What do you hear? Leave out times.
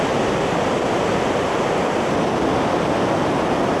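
Ocean surf breaking and washing onto a beach, a steady rushing noise.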